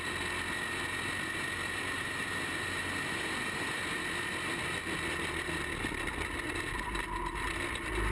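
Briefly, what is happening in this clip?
Racing kart engine heard on board, running steadily at race pace through the lap.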